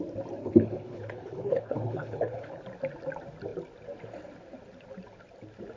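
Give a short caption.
Water swishing and bubbling heard from underwater, muffled and irregular, as a snorkeler swims and moves the camera.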